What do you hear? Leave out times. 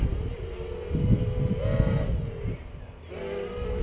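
Peon230 quadcopter's brushless motors and propellers buzzing in flight, the pitch stepping up and down as the throttle changes. Bursts of low rumble come and go under the buzz.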